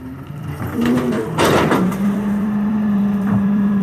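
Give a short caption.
Autocar ACX garbage truck with a McNeilus rear-loader body working: the engine revs up and down repeatedly as the hydraulics run, with clanking, knocks and short hisses from the packer and cart tipper.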